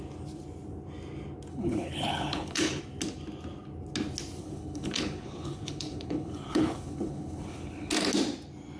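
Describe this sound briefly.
Irregular clicks and knocks of a lawn mower's metal handle tubes and plastic handle brackets being handled and fitted together by hand.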